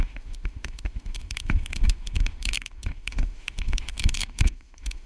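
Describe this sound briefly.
Irregular knocking, rattling and scraping from a GoPro Hero3 strapped to a running giant schnauzer's back harness, mixed with paws scuffing through dry fallen leaves.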